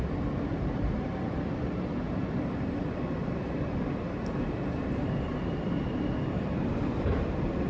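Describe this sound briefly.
A New York City subway R local train car running through the tunnel, heard from inside the car: a steady rumble of wheels on rails.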